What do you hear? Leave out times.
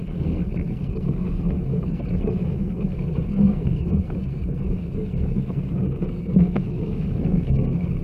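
Bat roost ambience: a steady low rumble under a faint, continuous high chatter, with a few sharp clicks standing out.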